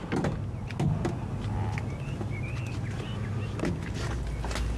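Front door and cab of a 2008 Ford F-150 pickup being handled as the door is swung open and the cab entered: a few sharp clicks and knocks, the sharpest about a second in, over a steady low hum.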